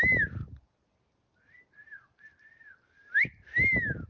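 A person whistling a two-note call, a quick upward slide and then a rise-and-fall note, given twice about three and a half seconds apart, with fainter wavering whistling in between.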